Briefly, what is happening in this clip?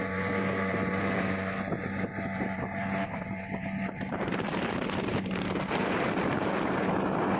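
Motorboat engine running steadily at speed, with water rushing and splashing past the hull.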